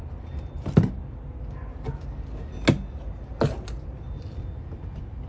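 A shot-through tin can being handled: a few sharp knocks and clinks of the can against the table, the loudest about a half and two and a half seconds in, over a low steady rumble.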